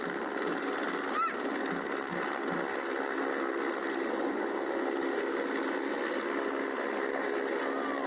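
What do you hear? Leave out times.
Helicopter engine and rotor running with a steady mechanical hum after the crash.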